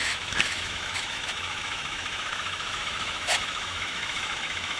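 Outboard motor of a small aluminium fishing boat running steadily just ahead, over the rush of water along a fibreglass dinghy's hull. Two short sharp knocks come through, one near the start and a louder one past the middle.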